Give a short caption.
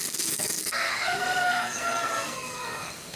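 Rava-coated sardines sizzling in hot oil on a tava.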